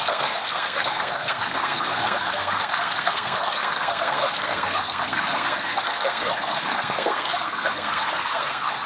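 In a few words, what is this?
water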